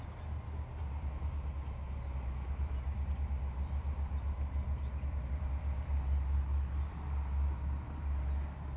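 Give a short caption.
Diesel engines of heavy earthmoving machinery running steadily.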